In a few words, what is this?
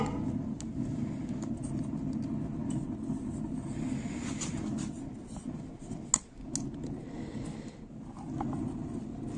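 rooster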